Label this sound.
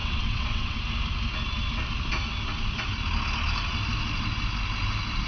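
truck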